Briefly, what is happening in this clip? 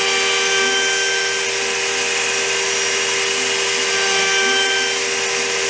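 CNC router spindle with a square-cornered bit milling a padauk frame on a roughing pass, together with a vacuum running, its hose held near the cutter. Steady machine whine throughout.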